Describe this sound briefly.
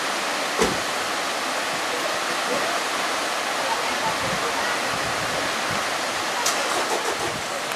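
Water rushing over a low river weir, a steady even roar, with a few brief knocks and faint distant voices over it.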